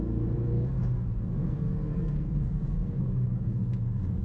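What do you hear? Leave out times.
Ford Focus RS MK3's turbocharged 2.3-litre four-cylinder heard from inside the cabin while driving.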